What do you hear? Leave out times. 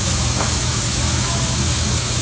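Steady hiss over a low, even hum from operating-room equipment during nose surgery.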